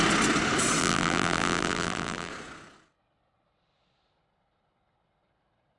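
Dennis Sabre fire engine's diesel engine running as it pulls away, with a short high hiss about half a second in. The sound fades out about two and a half seconds in, leaving near silence.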